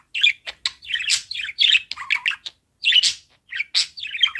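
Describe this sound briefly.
Budgerigar warbling and chattering: a continuous, fast stream of short chirps, squeaks and clicks that goes on without a break.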